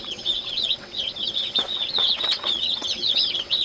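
A brood of young broiler chicks peeping non-stop, many short high chirps overlapping one another, with a few faint taps in the middle.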